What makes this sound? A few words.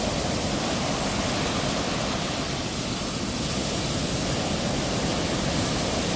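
ocean surf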